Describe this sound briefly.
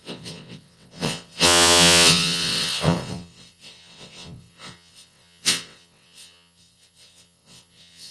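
Cordless impact driver running in four bursts as it backs bolts out of an NP231 transfer case housing.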